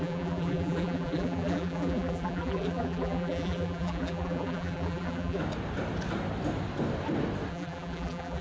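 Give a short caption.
Steady running and rail noise of a Vienna U-Bahn line U6 train.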